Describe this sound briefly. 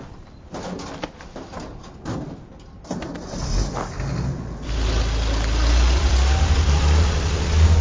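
Heavy six-wheeled army truck driving past.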